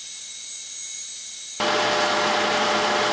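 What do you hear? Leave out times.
Metal lathe spinning a drill-rod bar while a knurling tool's wheels roll a diamond knurl into it.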